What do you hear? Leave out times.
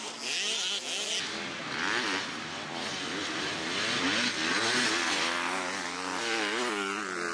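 Motocross dirt bikes running on a track, engines revving up and down as the riders accelerate, shift and jump, with the pitch rising and falling again and again. The sound changes abruptly a few times.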